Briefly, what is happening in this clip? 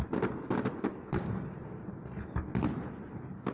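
Aerial fireworks shells bursting.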